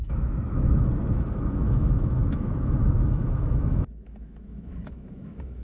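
Car driving on a dirt road, heard from inside the cabin: a loud, steady rumble of tyres and engine. About three and a half seconds in it cuts off abruptly to a quieter, steady cabin rumble with a few light clicks.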